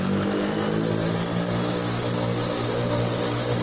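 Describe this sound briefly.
Cordless power tool spinning a 10 mm socket on an extension to back off the shifter's rear mounting nuts. It makes three runs.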